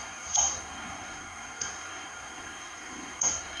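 Computer mouse clicking: about five short, sharp clicks spread over a few seconds, the second one the loudest.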